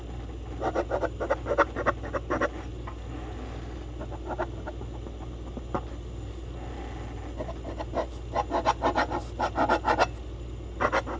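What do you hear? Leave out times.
Knife cutting through a slice of white bread on a plastic cutting board.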